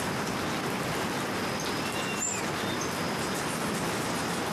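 Outdoor ambience: a steady, even hiss with a few short, high chirps, one a little louder about halfway through.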